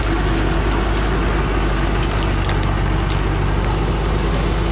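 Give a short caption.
Diesel engine of a heavily loaded Thaco Foland truck running steadily under load as the truck works its way out of sandy mud on a forest track.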